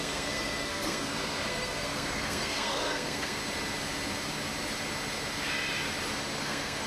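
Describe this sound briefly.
Müga XP4 CNC lathe running: a steady machine whir with a faint high whine, and brief rising-and-falling drive whines as the tool turret slide traverses.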